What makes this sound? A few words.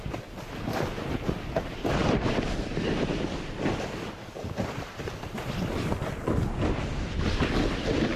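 snowboard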